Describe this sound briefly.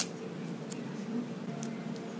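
Side cutters snipping through the insulating wrap of an 18650 lithium-ion battery pack.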